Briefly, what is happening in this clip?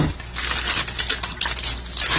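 Clear plastic bag crinkling and rustling in irregular crackles as it is handled.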